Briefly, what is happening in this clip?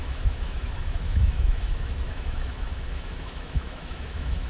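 Catla and giant Siamese carp panicking in an aquarium: a few knocks.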